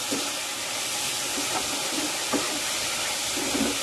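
Bitter gourd and canned tuna frying in a pan of oil: a steady sizzling hiss with occasional small pops.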